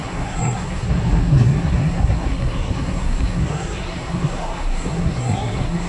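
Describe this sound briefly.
MTR East Rail Line R-Train, a Hyundai Rotem electric multiple unit, running along the track, heard inside the passenger car as a steady low rumble of wheels and running gear.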